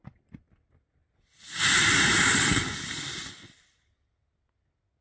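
PVC-cased rocket motor with sugar propellant firing on a ground test stand: a loud rushing burn starts suddenly about one and a half seconds in, holds for just over a second, then dies away over the next second. It burns through cleanly without exploding, a good static test. A few faint clicks come before it.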